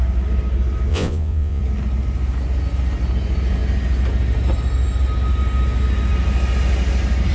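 A 1995 Ford F450's 7.5-litre (460) big-block gas V8 idling with a steady deep rumble. There is a single sharp knock about a second in.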